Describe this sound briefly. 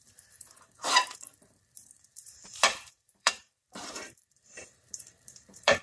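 Butter melting and sizzling in a frying pan while a wooden spoon stirs and scrapes it, with many small knocks of the spoon against the pan.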